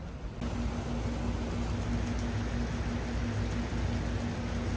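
Rain falling steadily on dense trees, coming in suddenly about half a second in, with a steady low hum underneath.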